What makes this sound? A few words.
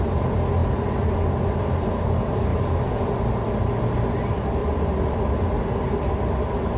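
rumble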